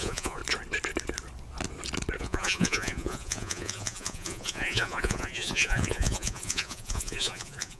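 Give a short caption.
Scissors snipping and a comb raking close to a microphone, making a dense, continuous run of crisp clicks and scrapes.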